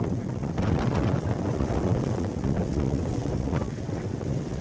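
Storm-force wind gusting hard and buffeting the microphone, loud throughout, with a few short knocks of blown debris.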